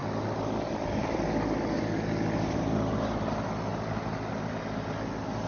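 2022 Tempstar N4H4 4-ton heat pump's outdoor unit running steadily in heat mode shortly after start-up: the hum of its Copeland scroll compressor under the steady whoosh of the top fan blowing very cold air.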